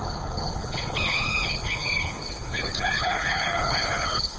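A rooster crowing in two drawn-out parts, starting about a second in and again near three seconds, over the steady pulsing chirp of crickets.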